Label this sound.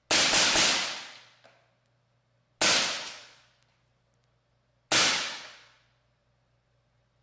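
rifle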